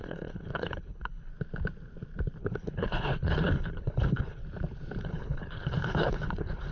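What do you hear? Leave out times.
Paddle strokes and water sloshing against a stand-up paddleboard.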